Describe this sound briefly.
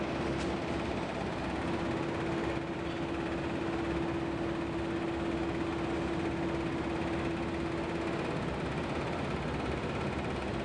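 Honda ST1300's liquid-cooled V4 engine running at a steady idle, with a constant hum-like tone through it.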